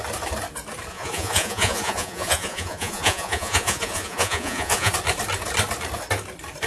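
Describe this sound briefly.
Wire balloon whisk beating a thin milk and cornstarch mixture in a stainless steel saucepan: a fast, steady rattle of the wires against the pan and the liquid.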